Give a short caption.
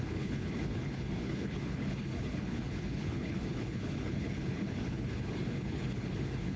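Steady cabin noise inside a Boeing 737-800 on final approach: a low, even rumble of its CFM56-7B engines and the air rushing past the fuselage, with a faint steady whine above it.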